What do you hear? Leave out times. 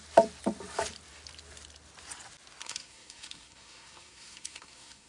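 Wooden knocks as a log is set in place against wooden stakes and boards.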